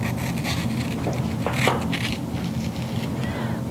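Paring knife cutting and scraping pith from a red bell pepper quarter: a few faint short cuts, mostly in the first half. Under it runs a steady low hum, which the cook thinks is the furnace or the oven heating.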